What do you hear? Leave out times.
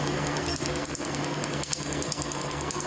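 Q-switched tattoo-removal laser firing rapid repeated pulses, a fast, steady snapping over a steady hum.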